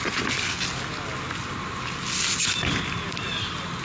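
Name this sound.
handling noise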